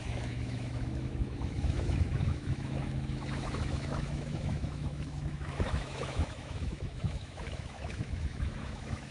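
A motorboat engine running steadily, a low hum, with wind buffeting the microphone and small waves lapping at the shore.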